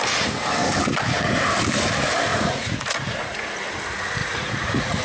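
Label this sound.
skateboard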